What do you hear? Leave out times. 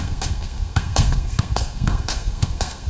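Football being juggled with the feet and thighs.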